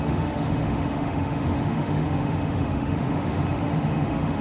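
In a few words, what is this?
fire engine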